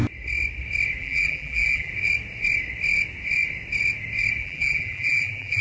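A cricket-like insect chirping: a high, steady trill that pulses about twice a second, starting suddenly just after the start.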